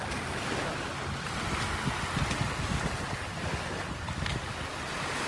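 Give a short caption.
Small waves washing onto a sandy beach, with wind buffeting the microphone. A low steady rumble runs underneath.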